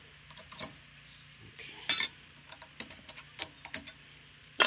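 Sharp metallic clicks and clinks as brake pads and steel pad clips are worked loose in a caliper bracket held in a bench vise. The loudest clinks come about two seconds in and near the end.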